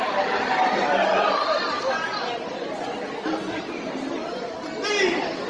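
Spectator chatter in a large hall, many voices talking over one another. One higher voice calls out above the rest near the end.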